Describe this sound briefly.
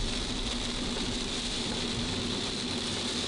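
Heavy rain pounding on a stopped vehicle inside a severe storm's hail core, a loud steady downpour.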